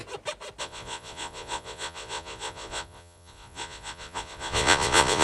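Jeweler's saw cutting through the wooden headstock of a guitar neck: fast, even rasping strokes, faint, growing louder near the end before cutting off abruptly.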